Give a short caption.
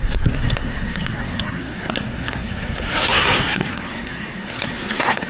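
Flood water rushing and splashing on a flooded street, with rain falling and scattered knocks and thumps.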